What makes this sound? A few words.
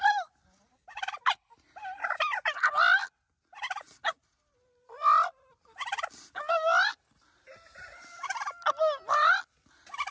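turkey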